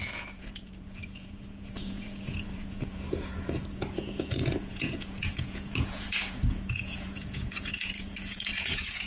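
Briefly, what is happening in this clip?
Clicks, rattles and scraping as a burnt switch-mode power supply circuit board is worked loose from its aluminium mounting plate and handled with a screwdriver, with a steady low hum underneath.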